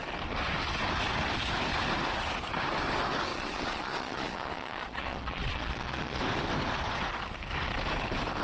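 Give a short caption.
Skis scraping and carving on groomed piste snow, mixed with wind rushing over the camera microphone.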